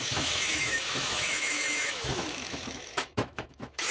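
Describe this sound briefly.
A handheld power tool running in two loud bursts, with a few sharp metal knocks between them.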